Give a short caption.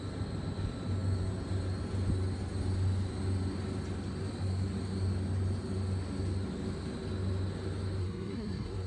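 Chewing gum production line machinery running steadily: a continuous low motor hum with a thin, steady high whine above it.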